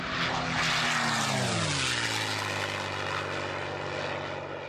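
Propeller airplane passing by, its engine note dropping in pitch over about a second as it goes past, then holding steady and fading out at the end.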